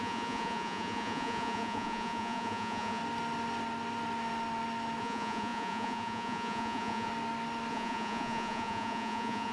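Electric blender motor running steadily at full speed, with a constant hum and whine, grinding fresh garlic into a paste after the oil has gone in.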